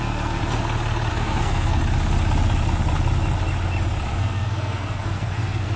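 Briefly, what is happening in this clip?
John Deere 5310 tractor's three-cylinder diesel engine running at low revs as the tractor is driven slowly and maneuvered. The engine note swells and eases a little as the driver works the throttle.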